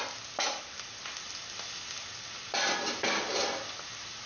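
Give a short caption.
Shallots and spices frying in oil in a pan, with a steady sizzle.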